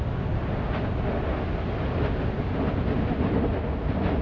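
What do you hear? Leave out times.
Erupting volcanic vent of the Meradalir fissure eruption, rumbling steadily, with irregular sharp pops.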